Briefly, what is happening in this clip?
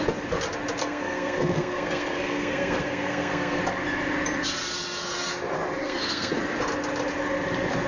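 Japa 700 firewood processor running steadily, driven through its PTO by an electric three-phase power pack.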